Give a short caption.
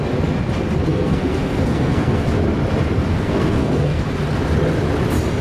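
Coal hopper wagons of a freight train rolling past: a steady rumble and clatter of steel wheels on the rails, with a few short, high-pitched wheel squeals.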